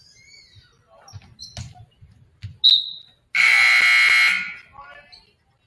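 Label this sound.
scoreboard horn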